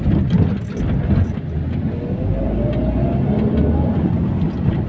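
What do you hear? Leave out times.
Car engine and road noise heard from inside the cabin.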